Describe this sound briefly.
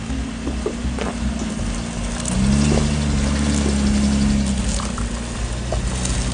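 Toyota Land Cruiser FZJ80's supercharged straight-six engine pulling under load up a steep, loose sandy hill.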